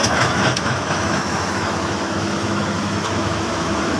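Komatsu PC200 hydraulic excavator's diesel engine running steadily under load as the machine swings its arm and bucket of soil, with a few light clicks near the start.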